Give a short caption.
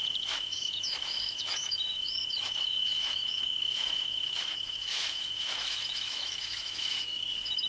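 A desert insect chorus: a steady, high-pitched trill with many short, high chirps laid over it and scattered soft clicks.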